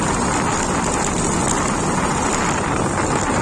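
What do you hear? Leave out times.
Motorcycle engine running steadily on the move, with wind rushing over the microphone.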